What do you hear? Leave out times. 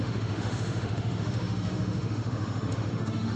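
An engine idling steadily, an even low throb that does not change.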